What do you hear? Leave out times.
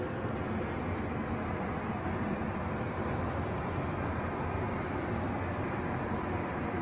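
Steady cabin noise of a Boeing 777-300ER airliner in flight, a constant rush of engine and airflow heard inside the lavatory.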